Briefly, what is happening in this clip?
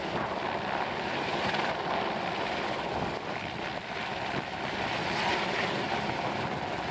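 Helicopter hovering close by with its rotor beating steadily.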